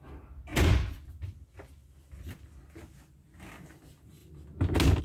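A door thudding twice, about four seconds apart, with faint knocks and handling sounds between.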